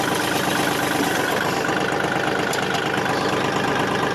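Compact tractor's engine running steadily while the tractor is driven and steered.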